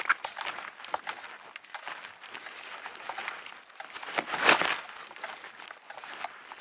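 Footsteps crunching and rustling through dry fallen leaves, a steady crackle of small clicks with a louder rustle about four and a half seconds in.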